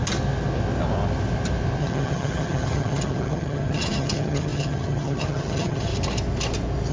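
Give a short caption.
Emerson Quiet Kool 19,000 BTU window air conditioner running in cooling mode: a steady hum of its fan and rotary compressor.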